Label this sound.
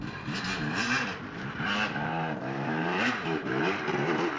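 motorcycle engine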